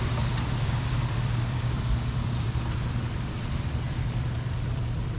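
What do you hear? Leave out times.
Steady rumble of road traffic in the rain.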